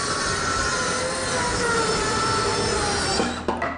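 Circular saw cutting through plywood, a steady loud cut with a whine from the spinning blade. A little over three seconds in the blade breaks through and the saw winds down, with a few knocks as the cut-off end drops to the floor.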